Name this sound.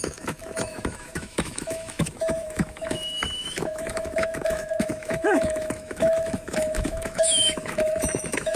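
mule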